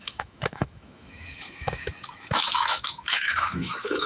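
Long crisp potato-dough chips being snapped and bitten: several sharp cracks in the first second, then dense crunching and chewing from about halfway through.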